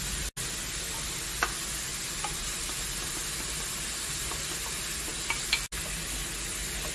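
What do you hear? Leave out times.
Squid and vegetables sizzling in a frying pan as they are stir-fried with a wooden spatula, a steady frying hiss with a few sharp clicks.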